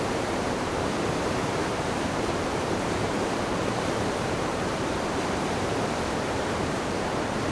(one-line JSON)
{"title": "L'Aigle, France - La Risle à l'Aigle", "date": "2014-02-13 14:36:00", "description": "Rivière La Risle, qui coule au centre de l'Aigle", "latitude": "48.77", "longitude": "0.63", "altitude": "202", "timezone": "Europe/Paris"}